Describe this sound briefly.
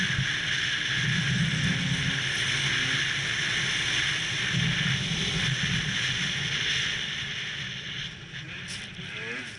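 Snowmobile running fast along a trail: a loud, steady engine drone under a hiss of track and wind.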